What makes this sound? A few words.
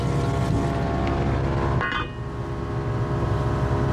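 tap water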